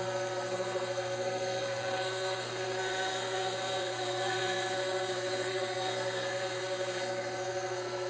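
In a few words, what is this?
milling machine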